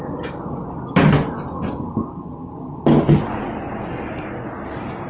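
Two short knocks about two seconds apart, the second a louder quick double knock, like hard household things knocking against each other.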